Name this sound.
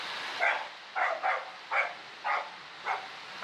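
dog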